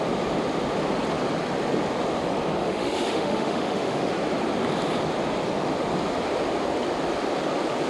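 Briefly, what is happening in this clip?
River water rushing steadily over a shallow, rocky riffle.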